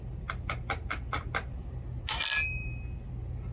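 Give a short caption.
Light clicks and taps of brass 300 Blackout cartridge cases being handled on a reloading bench.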